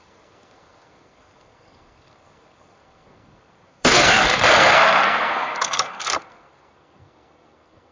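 A single Blaser hunting rifle shot about four seconds in: a sudden sharp crack that rings on for about two seconds as it dies away, with a few sharp clicks near its end.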